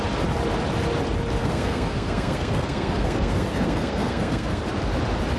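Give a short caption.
Lava fountain of an erupting Mount Etna: a steady, deep rumbling rush of noise that goes on unbroken.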